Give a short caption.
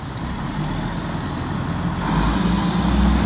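Mack MR McNeilus side-loader garbage truck's diesel engine running as the truck turns around.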